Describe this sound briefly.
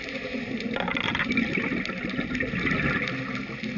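Scuba diver's regulator breathing heard underwater through the camera housing.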